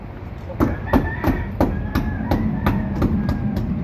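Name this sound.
rooster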